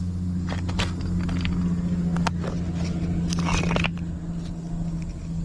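Scattered crunches and clicks of stones and gravel shifting under someone moving over a rocky river bar, with a longer scraping cluster about three and a half seconds in. A steady low hum runs underneath.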